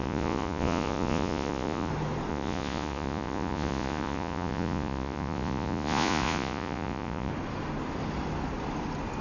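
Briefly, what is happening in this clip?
Steady city street traffic noise, with a low hum that comes and goes.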